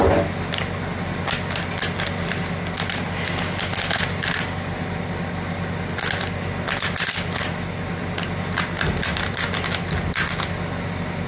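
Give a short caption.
Plastic 3x3 puzzle cube being turned fast in a speedsolve: its layers clicking and clacking in bursts of rapid turns, with short pauses between them.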